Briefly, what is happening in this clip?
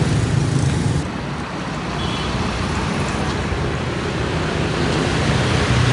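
Steady street traffic rumble from passing motorbikes and cars.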